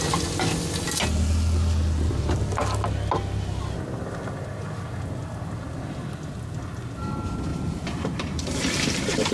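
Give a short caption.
A knife chopping on a plastic cutting board.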